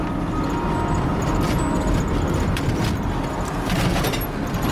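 Steady low engine and tyre rumble heard inside a moving car's cabin on a winding road. A few light clicks and rattles come a little before the three-second mark and again about four seconds in.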